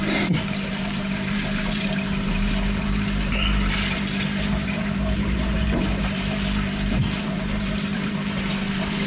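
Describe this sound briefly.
Aquarium water bubbling and trickling over the steady hum of the tank's pump, as a hand and a plastic bag move through the water.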